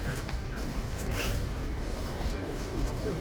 stairs, Ginkakuji gardens - people and their breath(lessness)
gardens sonority, from above
Kyōto-shi, Kyōto-fu, Japan, 2 November 2014, 15:02